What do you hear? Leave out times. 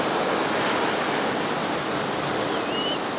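Recorded ocean surf played through speakers built into the sculpture.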